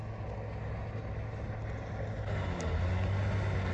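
A motor vehicle's engine running steadily with a low hum, starting abruptly and growing louder about two and a half and three and a half seconds in.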